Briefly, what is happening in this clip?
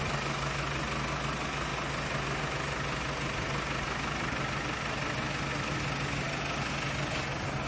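An engine idling steadily, a constant low hum.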